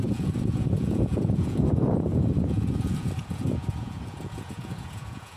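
Gusty wind buffeting the microphone, an irregular low rumble that eases about three seconds in.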